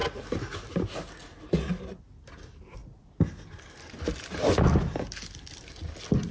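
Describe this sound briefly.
Rustling of linen dust bags and dull thuds and knocks as bagged leather shoes are lifted out of a cardboard shoebox and set down. The handling comes in irregular bursts.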